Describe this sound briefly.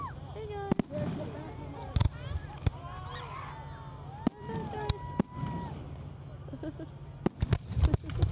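Fireworks display heard at close range: aerial shells launching and bursting in a rapid, irregular series of sharp bangs.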